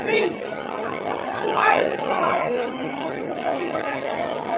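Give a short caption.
Many people talking at once in a large room.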